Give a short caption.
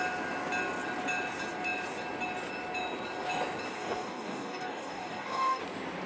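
Freight train led by two EMD GP38-2 diesel locomotives approaching and passing close by.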